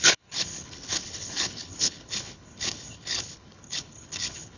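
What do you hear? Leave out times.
Giant taro (maan kochu) leaves being chopped on a bonti, the curved blade on a wooden base: an irregular run of crisp cutting strokes through the rolled leaves.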